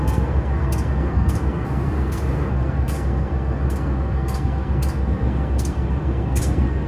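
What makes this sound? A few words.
locomotive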